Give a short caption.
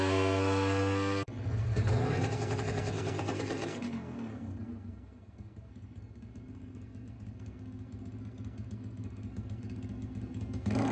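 Modified Yamaha X1R motorcycle with an aftermarket exhaust doing a full-throttle pull on a roller dyno.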